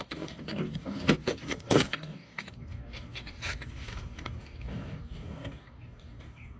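Irregular clicks and knocks of things being handled and set down, two sharper knocks about a second and a half and one and a half seconds in. Then it goes quieter, with faint bird chirps.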